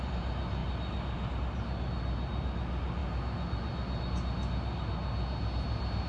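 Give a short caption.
Norfolk Southern diesel freight locomotive approaching, its engine running with a steady low rumble.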